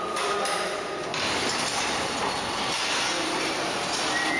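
Horizontal form-fill-seal packing machine running with a steady mechanical clatter and rattle, which grows louder and brighter about a second in. A thin high whine joins it near the end.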